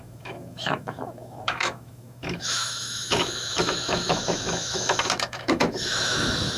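Small plastic toy trays clicking and clattering against a plastic toy counter as they are picked up and handled. About two and a half seconds in, a steady hiss joins the clicks, breaking off briefly near the end.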